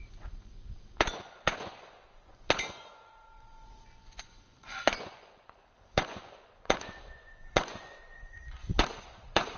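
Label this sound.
gunshot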